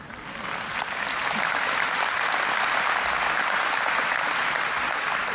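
Audience applauding, swelling up about half a second in and tapering off near the end.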